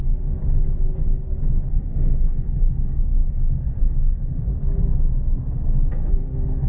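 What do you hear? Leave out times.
Renault Zoe electric car on the move, with no engine note: a loud, steady low rumble of road and wind noise, with a faint hum and a few brief sharp knocks.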